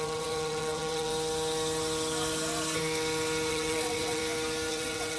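CNC glass working center's spindle running steadily with a whine of several tones, over the hiss of coolant water spraying onto the glass while the tool works the glass edge. A higher tone joins about halfway through.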